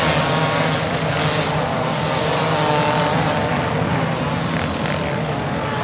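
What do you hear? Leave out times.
Hard enduro dirt bike engines running at high revs, a steady drone.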